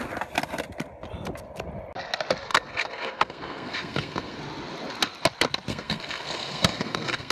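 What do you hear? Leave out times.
Skateboard wheels rolling on rough concrete, with many sharp clacks spread throughout as the board's tail and trucks strike the ground.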